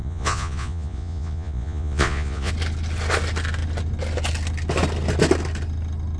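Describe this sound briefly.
Van engine idling with a steady low hum, under intermittent scraping and clattering of items being handled at the sink.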